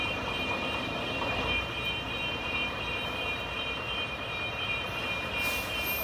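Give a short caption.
Jelcz 315 fire engine's diesel running as it reverses, with a reversing alarm beeping rapidly and steadily.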